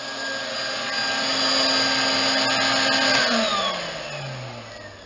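Vacuum cleaner running, sucking through its hose and crevice tool over carpet, then switched off about three and a half seconds in, its motor winding down with a falling whine.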